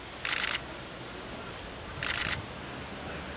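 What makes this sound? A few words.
camera shutter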